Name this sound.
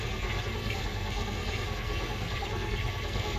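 engine cranking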